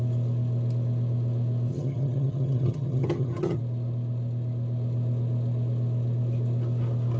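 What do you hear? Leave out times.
Plastic clicks and rattles as a small white handheld fan is fitted onto its mini plastic tripod.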